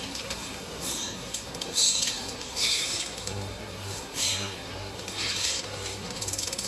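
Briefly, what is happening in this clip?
Clear plastic packaging film crinkling and rustling in short bursts as it is pulled through a packaging machine's metal rollers.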